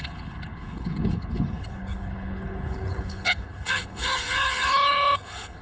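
XP ORX metal detector giving a target signal: a short beep, then a longer tone that wavers in pitch, holds steady and cuts off suddenly, the detector's response to metal under the coil.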